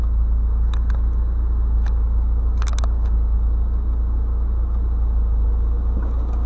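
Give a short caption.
Steady low rumble of a car engine heard inside the cabin through a dashcam, with two short clicks late on.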